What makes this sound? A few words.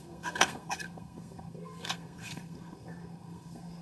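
spatula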